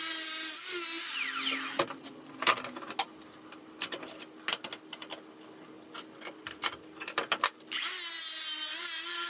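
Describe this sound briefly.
Milwaukee angle grinder with an abrasive disc grinding a steel lawnmower blade clamped in a vise; the motor whine dips in pitch each time the disc bites into the steel and recovers as it eases off.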